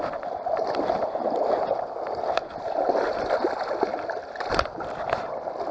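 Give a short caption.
A hooked pink salmon splashing and thrashing in shallow river water as it is reeled to the shore, over the running river.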